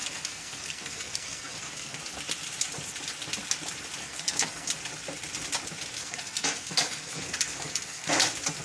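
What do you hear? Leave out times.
Hailstorm with rain, heard through a window: a steady rush of falling hail and rain with many sharp knocks of hailstones striking close by, a few of them much louder.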